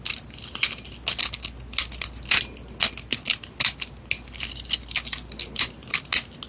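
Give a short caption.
Hard plastic toy parts clicking, snapping and scraping as a transforming toy car is turned and folded by hand close to the microphone. There are a few louder knocks.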